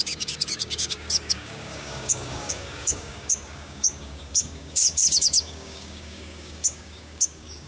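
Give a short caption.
Male olive-backed sunbird (sogon) calling.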